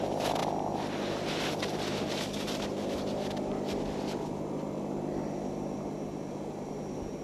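Distant helicopter droning steadily and slowly fading as it flies away down the gorge. A few sharp clicks come in the first half.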